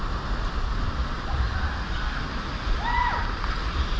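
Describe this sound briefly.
Rushing whitewater as a kayak plunges over a waterfall.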